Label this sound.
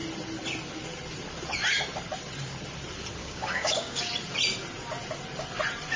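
rooster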